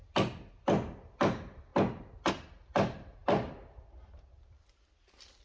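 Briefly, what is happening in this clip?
Hammer driving nails into wooden roof decking boards.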